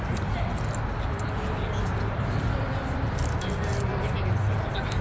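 Indistinct background conversation over a steady low hum; no one speaks clearly close by.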